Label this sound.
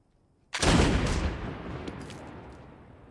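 gunshot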